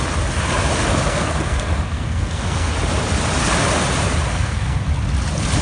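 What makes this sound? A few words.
lake waves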